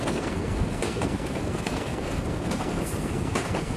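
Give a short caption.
Broad-gauge passenger train running at speed, heard from an open coach window: a steady rumble of wheels on the rails, with scattered sharp clicks as the wheels pass over rail joints.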